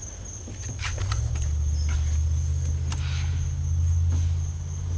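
A vehicle's low engine rumble comes in about a second in, swells and holds steady. Crickets keep up a steady high trill underneath.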